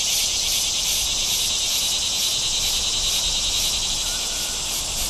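Steady outdoor insect chorus: a dense, high chirring with a fast, even pulse running through it.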